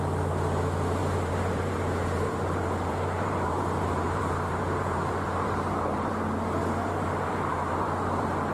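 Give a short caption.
Container freight train rolling past at steady speed: a continuous rumble and clatter of wagon wheels on the rails over a low, steady drone.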